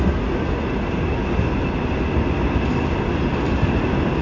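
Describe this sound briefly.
Seoul Subway Line 8 train running at speed through a tunnel, heard from inside the car: a steady rumble of wheels on rail with scattered clicks and a faint high whine that drifts slowly in pitch.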